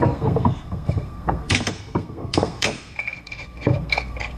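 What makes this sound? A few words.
wine pouring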